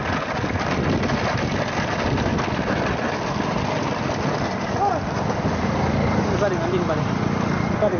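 Motorcycle engines running along a road under a steady noisy rush, with men's shouts and calls rising over it now and then.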